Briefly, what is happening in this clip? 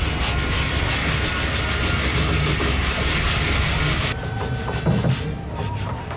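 Wood being sanded.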